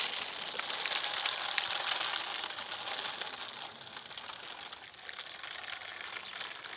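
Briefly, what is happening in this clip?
Homemade cardboard toy truck on bottle-cap wheels rolling over rough concrete.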